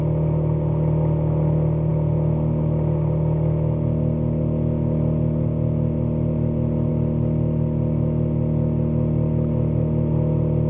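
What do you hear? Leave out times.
Outboard motor on a small aluminum fishing boat running steadily at speed, its pitch holding nearly constant.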